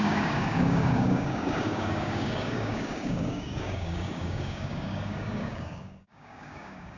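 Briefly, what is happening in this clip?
Semi-truck diesel engine pulling through an intersection.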